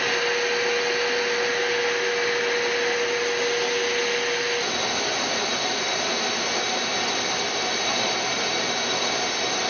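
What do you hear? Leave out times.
Steady jet aircraft noise in flight: an even rushing roar with a constant humming tone.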